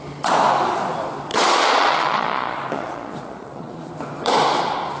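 Pitched baseballs smacking into catchers' mitts, three sharp pops with a long echo, the second one the loudest.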